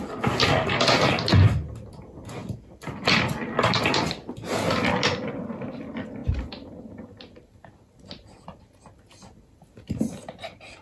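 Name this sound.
ball toy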